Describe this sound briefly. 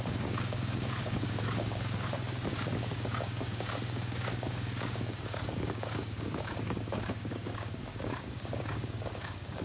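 Hooves of three horses cantering on a gravel road: a quick, continuous run of hoof beats, with a steady low hum underneath.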